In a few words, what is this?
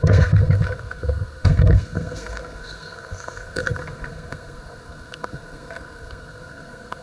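knocks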